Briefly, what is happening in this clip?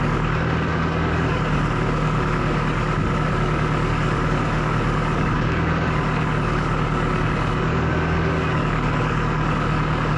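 Mahindra tractor's diesel engine running steadily while its front loader is worked.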